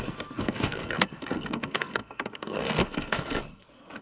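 Repeated knocks, bumps and scraping as a hand grabs and pushes the plastic hull of a Traxxas M41 RC boat, right against its onboard camera, to free it from the mud. The noise is irregular and dies away just before the end.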